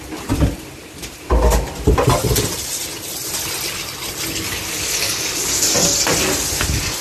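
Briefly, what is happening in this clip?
Duck meat being rinsed in a stainless steel kitchen sink: a few knocks and thumps from handling the meat and sink.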